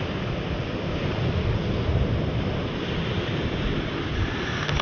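Steady seaside ambience of wind and surf, with low wind rumble on the microphone. A single short sharp click near the end.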